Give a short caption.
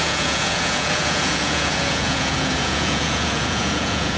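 CNC router with three 4.5 kW, 18,000 rpm spindle motors running and cutting grooves into a panel: a loud steady machining noise with a high steady whine.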